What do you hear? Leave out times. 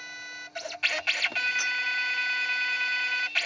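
Stepper motors of a home-built CNC router whining as the gantry makes a series of moves.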